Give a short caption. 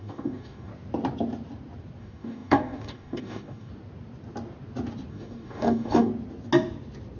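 Irregular clicks, knocks and scrapes of a screwdriver and hands working the terminal screws and cables of a metal changeover switch, with a few sharper knocks scattered through.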